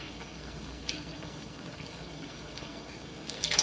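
Canned cherry tomatoes and their juice pouring from the can into a pan, a short splashing burst near the end over a faint steady hiss.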